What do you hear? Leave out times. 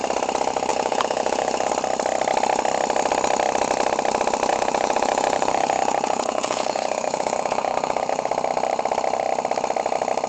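Echo 20cc two-stroke string-trimmer engine, converted for an RC airplane, running loud because the side of its muffler is off and left open.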